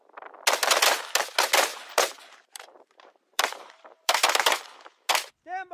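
Rifle fire on a range: rapid strings of shots in quick succession, a fast run about a second in, then scattered shots and two more quick groups near the end.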